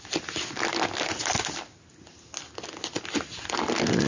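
Handling noise: rustling and light clicking of things being picked up and moved, in two stretches with a short lull a little before two seconds in.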